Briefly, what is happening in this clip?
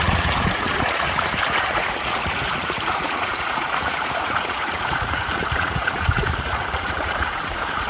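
Irrigation water gushing from a diesel pumpset's outlet pipe and rushing across a flooded field.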